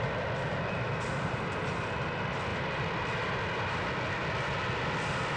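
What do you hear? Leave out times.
F-35B's Pratt & Whitney F135 engine and shaft-driven lift fan running at high power as the jet hovers in its vertical-landing mode, a loud, steady roar with faint whining tones above it.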